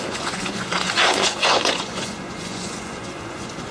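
Nitrile gloves crinkling and rustling on the hands, in a few short bursts about a second in, over a faint steady hum.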